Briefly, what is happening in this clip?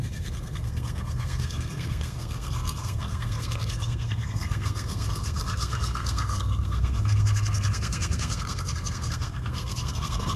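Three people brushing their teeth at once with manual toothbrushes and toothpaste.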